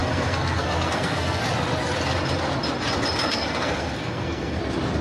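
Roller coaster train running along its track in a steady rumble, with a brief high wheel squeal about two and a half seconds in.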